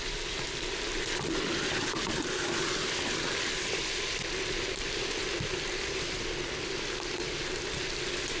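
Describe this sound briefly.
Potatoes and peas sizzling in a stone cooking pot, with a wooden spoon stirring and scraping against the pot and occasional small knocks.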